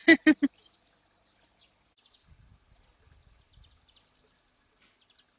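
Three short, loud voice syllables at the very start, then near-quiet with faint chirps of small garden birds and a soft low rumble around the middle.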